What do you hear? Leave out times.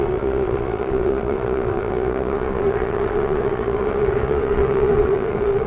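Veteran Sherman electric unicycle riding on a tarmac lane: a steady motor whine over wind and road noise.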